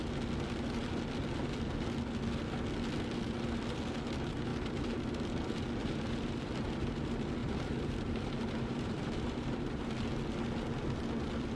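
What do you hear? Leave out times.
Heavy rain pelting a car's windshield and roof, heard from inside the car, over a steady engine hum.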